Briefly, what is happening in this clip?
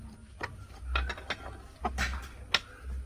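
Plastic scraper stirring dry flour in a glass bowl.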